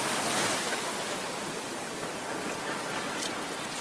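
Ocean surf washing ashore, heard as a steady, even hiss.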